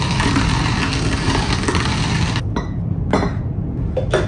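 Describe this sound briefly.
Hand-cranked coffee grinder grinding whole coffee beans.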